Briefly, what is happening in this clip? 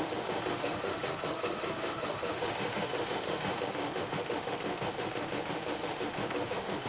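CNY E960 computerized embroidery machine stitching a design, its needle running in a fast, steady rhythm.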